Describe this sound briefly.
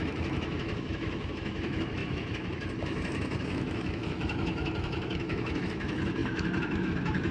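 An engine running steadily and unchanging, with a constant noisy background.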